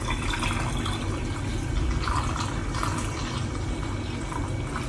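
Green tea being poured through a cloth tea-straining bag into a glass pitcher: a faint, steady trickle of liquid.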